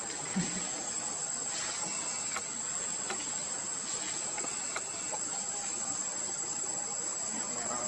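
Steady high-pitched drone of insects, with three sharp clicks between about two and a half and five seconds in.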